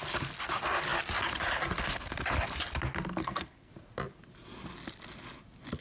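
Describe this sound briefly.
Plastic packing wrap crinkling and rustling as it is handled and pulled out of a cardboard box, with a few sharp knocks in between.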